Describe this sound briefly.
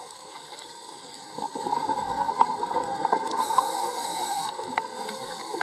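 Underwater scuba breathing.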